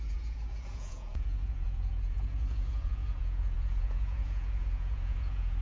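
Ford F-150 pickup's engine running, heard from inside the cab as a deep, steady rumble that gets louder about a second in.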